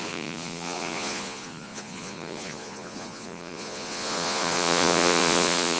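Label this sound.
ocean waves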